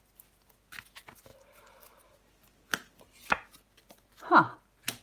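Tarot cards handled and laid down on a wooden table: a scattering of sharp taps, the loudest about four and a half seconds in as a card is placed over another in the spread.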